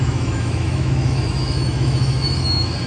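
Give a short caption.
Caltrain passenger coaches rolling past close by, their wheels rumbling steadily on the rails.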